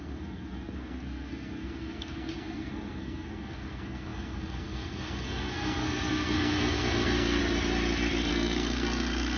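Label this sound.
vehicle engine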